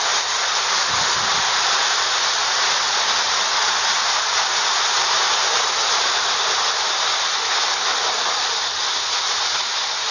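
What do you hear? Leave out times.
Several Marx tinplate toy trains running together on three-rail tubular track: a steady rushing whir of metal wheels on the rails and small electric motors, with a constant high whine.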